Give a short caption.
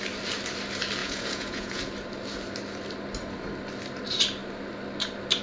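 Kitchen pots, utensils and a paper bag being handled, with several sharp clinks and knocks now and then over a steady low hum.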